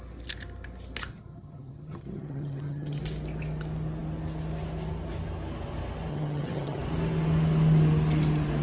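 A couple of sharp clicks as eggshells are cracked, then a steady low hum with a clear pitch that grows louder, loudest about seven and a half seconds in.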